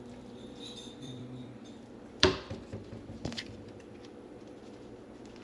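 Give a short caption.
Four sharp knocks and clatters of kitchen items being handled and set down, over a steady low hum.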